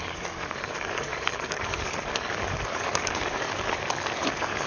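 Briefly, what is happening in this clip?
Minced meat and green chickpeas simmering in an uncovered clay pot over a wood fire: a faint steady sizzle with scattered small crackles.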